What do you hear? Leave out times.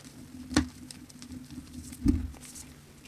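Crunchy pressed powder bars crumbled and rubbed between fingers: scattered crackles and a fine patter of grit and powder falling into the pile.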